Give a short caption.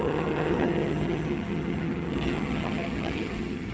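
Scattered light clicks and taps from hands handling the electric fuel pump at its mounting on a removed fuel tank.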